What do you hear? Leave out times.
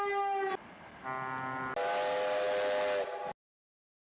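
A train horn sounding three blasts, each at a different pitch, the last a chord of several tones with a hiss of air. The horn cuts off suddenly.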